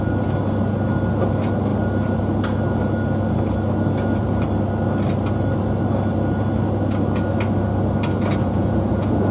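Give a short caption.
Two tumble dryers, a Blomberg TKF8451 and a Hoover VHV68C, running on a timed dry programme: a steady motor-and-fan hum and rush of the turning drums, with scattered light clicks of items knocking inside the drum.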